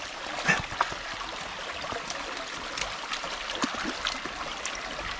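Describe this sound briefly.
Shallow stream trickling and gurgling over stones, with splashing as a border terrier wades through the water.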